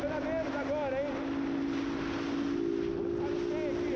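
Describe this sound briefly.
A Honda 160 cc single-cylinder motorcycle engine runs at a steady highway cruising speed under a constant rush of wind.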